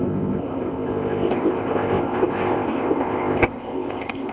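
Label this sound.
motorbike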